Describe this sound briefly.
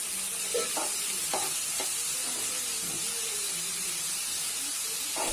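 Sliced onions sizzling as they fry in a metal pan, stirred with a spatula that knocks and scrapes against the pan in short sharp clicks now and then over a steady hiss.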